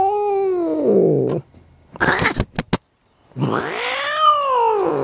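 A black-and-white domestic cat yowling: two long, drawn-out yowls that rise and fall in pitch, with a few sharp clicks in the short gap between them. It is a protest cry from a cat being pulled out from hiding under a chair.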